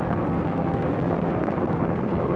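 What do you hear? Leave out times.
Honda CBR650R inline-four engine running steadily at a cruise, a constant hum under a thick rush of wind and road noise on the rider's microphone.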